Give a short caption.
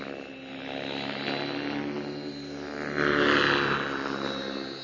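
Align T-Rex 550E electric RC helicopter in flight. Its main rotor blades whoosh in repeated loud surges over a pitched whine from the motor and drivetrain that shifts as the headspeed and load change.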